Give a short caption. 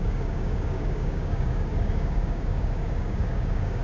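Car engine idling with a steady running noise, heard from inside the cabin.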